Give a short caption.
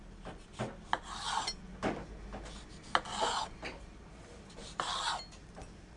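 Kitchen knife cutting tomatoes into wedges on a wooden cutting board.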